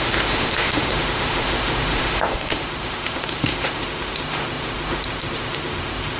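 Dogs playing with plush and rope toys: scattered light clicks and taps, the two sharpest about two and a half seconds in.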